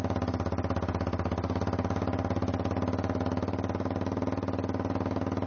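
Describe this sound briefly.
Tillotson 212cc single-cylinder four-stroke go-kart engine, cold, running through a long straight-pipe header.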